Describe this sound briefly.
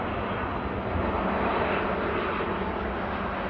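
Airbus A320-232's twin IAE V2500 turbofan engines at approach power as the airliner comes in to land: a loud, steady jet rush with a faint whine.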